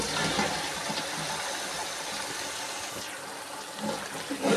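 Pot of meat and masala sizzling steadily as chopped cauliflower and potato pieces tumble in from a plastic colander. A spoon stirs the pot about four and a half seconds in, a short louder patch over the sizzle.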